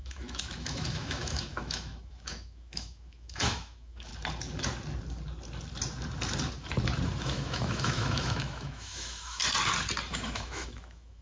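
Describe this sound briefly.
Wooden toy train cars and track pieces being handled and pushed on a wooden floor: irregular clattering and clicking, with a few sharper knocks.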